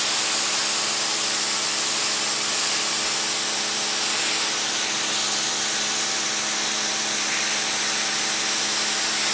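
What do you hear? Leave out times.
Pressure washer running: the pump motor hums a steady tone under the hiss of the water jet spraying a seatbelt strap on concrete.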